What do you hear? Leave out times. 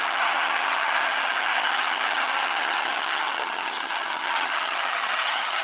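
John Deere tractor running while towing a Claas twin-rotor hay rake, the rotor tine arms rattling and clicking as they turn.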